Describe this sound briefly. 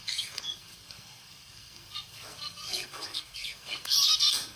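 Zebra finches calling in short, high chirps and beeps, with wing flutters.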